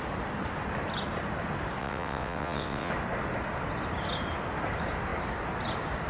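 Steady low outdoor rumble of a railway yard, with small birds chirping now and then and one brief high whistling call about two and a half seconds in.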